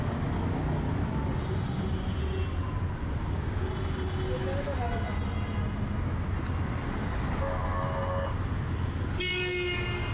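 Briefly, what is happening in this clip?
Busy city street traffic: a steady rumble of engines and tyres.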